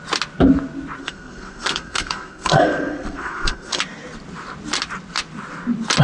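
Scattered light clicks and clinks, about a dozen, irregularly spaced: a hand-lever grease gun being handled and worked against the roof-lift springs under a pop-up camper's frame.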